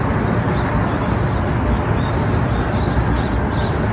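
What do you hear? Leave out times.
Birds chirping, many short high calls in quick succession over a steady background rush.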